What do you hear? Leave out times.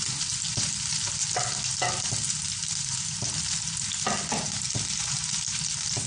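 A beef-mince chapli kabab frying in shallow oil in a wide black pan: a steady sizzle with frequent small crackles and a few louder pops, the patty cooking through over a low flame.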